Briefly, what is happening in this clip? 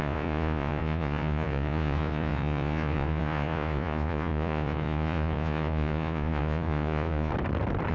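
Triumph Bonneville's parallel-twin engine running under way, heard from on board the bike over a heavy rush of wind and road noise.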